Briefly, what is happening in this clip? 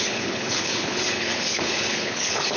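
Knife cutting into the skin and flesh of a large trevally on a wooden chopping block.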